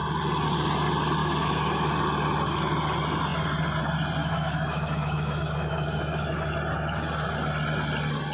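Mahindra 475 DI tractor's four-cylinder diesel engine running steadily under load at about 2000 rpm in first low gear, driving a 7-foot rotavator whose blades churn through hard, dry soil. It drops a little in loudness near the end.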